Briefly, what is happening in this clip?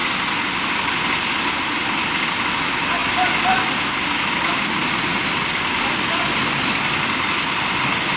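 Diesel engines of ACE Hydra pick-and-carry cranes running steadily under load as they hoist a transformer off a truck.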